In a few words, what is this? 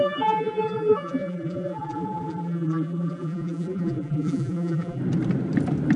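ambulance siren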